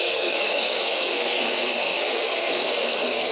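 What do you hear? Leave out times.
Zip-line trolley pulleys rolling fast along the steel cable: a steady, loud mechanical whir that holds without a break.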